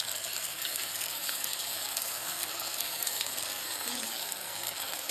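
Sauce sizzling in a hot pan of oil-sautéed capsicum, onion, ginger and garlic as it is poured in: a steady hiss with a few faint crackles.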